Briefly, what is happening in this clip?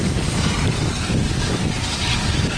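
Passenger coaches of a steam-hauled train rolling past at speed: a loud, steady rumble of wheels on rails, with a few faint knocks.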